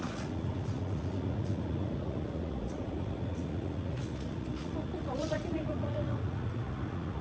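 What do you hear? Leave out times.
Supermarket room sound: a steady low hum from refrigerated display cases and air conditioning, with faint voices now and then.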